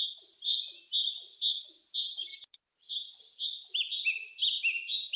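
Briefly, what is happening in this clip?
Birdsong: quick, repeated series of high chirps from one or more small birds, several phrases running together with short pauses.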